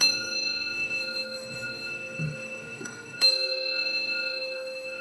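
A bell struck twice, about three seconds apart, each stroke ringing on with a clear, high, bell-like tone that slowly fades.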